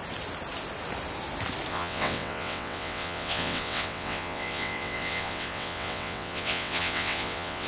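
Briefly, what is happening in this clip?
A steady, high-pitched insect chorus, with a few scattered short clicks and knocks.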